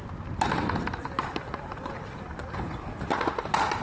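Frontenis rally: sharp pops of the hollow rubber ball being struck by stringed racquets and rebounding off the wall and court. One loud pop comes about half a second in, followed by fainter ones, then a quick cluster near the end holds the loudest.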